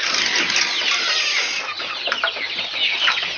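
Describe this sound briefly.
A flock of hens and young chicks, the chicks peeping busily without pause and the hens clucking.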